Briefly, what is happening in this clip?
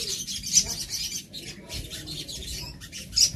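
A group of caged brown-throated sunbirds (sogon) calling: a continual stream of high, thin chirps and twitters.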